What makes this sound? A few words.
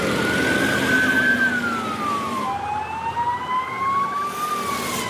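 siren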